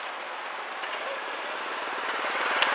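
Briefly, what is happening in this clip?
A motor engine passing by.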